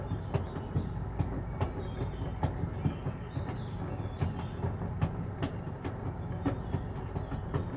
Soundscapes > Urban
Subject : Date : 2025 05/May 19 around 13h Location : Albi 81000 Tarn Occitanie France Weather : Hardware : Zoom H2n on a "gooseneck/clamp" combo for action cams. Processing : Trim and normalised.